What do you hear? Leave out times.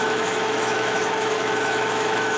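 Motion-picture projector running steadily: a constant mechanical whir with a steady hum and a fast, even flutter.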